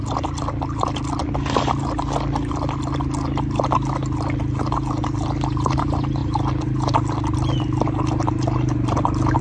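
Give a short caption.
A dog lapping water from a collapsible travel bowl.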